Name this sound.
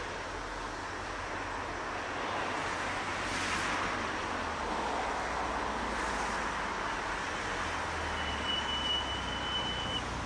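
traffic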